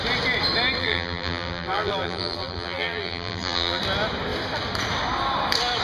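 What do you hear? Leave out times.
A basketball bouncing on a hardwood gym floor during a game, with voices of players and onlookers talking and calling out across a large, echoing gym.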